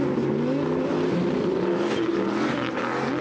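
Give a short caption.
Two drift cars sliding in tandem, their engines revving up and down in quick, repeated swings, with tyres screeching under the slide.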